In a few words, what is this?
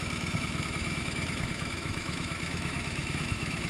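motorcycle engine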